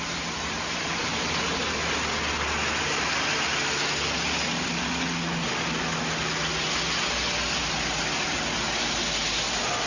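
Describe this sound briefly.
Large intercity bus engine running steadily as the bus drives away on a flooded highway, under a loud hiss of heavy rain and tyre spray off the wet road.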